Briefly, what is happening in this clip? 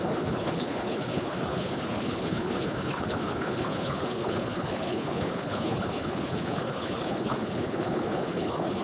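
Water poured from a Stanley bottle into an aluminium Trangia Mini pot, splashing and trickling into the pot, over a steady rushing background.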